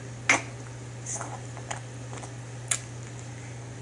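A few sharp clicks of a small spoon against a plastic baby-food container as it scoops puree, the loudest about half a second in and another near three seconds, over a low steady hum.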